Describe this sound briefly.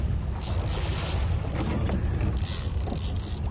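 Small boat's engine idling with a steady low hum.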